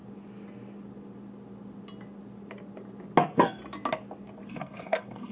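The glass carafe of a Bodum manual milk frother clatters as its metal lid is set on, about two thirds of the way in. The plunger is then pumped up and down in heavy cream, knocking and clicking two or three times a second, as the cream is worked toward whipped cream.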